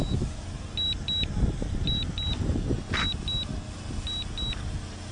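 DJI drone remote controller beeping its return-to-home alert: a high double beep repeated about once a second, five times, as the Mini 2 SE comes in to land. A low rumble runs underneath.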